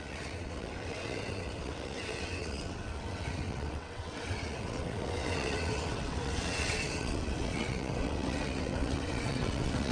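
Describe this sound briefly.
Double-stack intermodal freight train rolling past close by.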